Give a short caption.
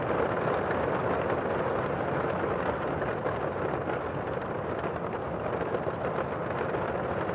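Steady rain falling on leafy plants.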